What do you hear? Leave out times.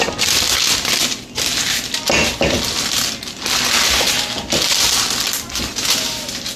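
Baking paper crinkling and rustling as a wooden rolling pin rolls dough back and forth between two sheets, in repeated strokes, with a few light knocks.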